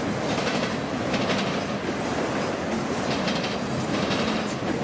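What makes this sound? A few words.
freight train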